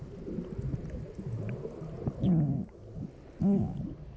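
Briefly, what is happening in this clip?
Muffled underwater noise heard through a submerged camera.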